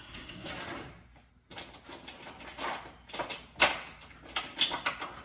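Scattered faint knocks and clicks of a kitchen drawer and utensils being handled while a spatula is fetched. The loudest knock comes about three and a half seconds in.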